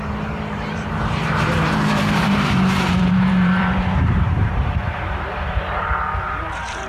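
MG race car passing at speed: the engine note grows as it approaches, is loudest and drops in pitch as it goes by about two and a half seconds in, then fades away.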